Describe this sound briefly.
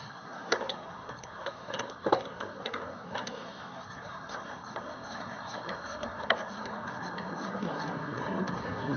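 Scattered light metallic clicks of a ratchet and spark plug socket as a spark plug is loosened and drawn out of a Kohler Courage engine.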